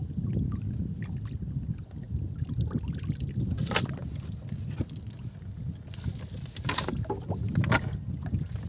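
Wet cast net being hauled by hand out of the water into a wooden boat: water splashing off the net, with a few sharp splashes and knocks, the loudest about three and a half and six and a half seconds in, over a steady low rumble.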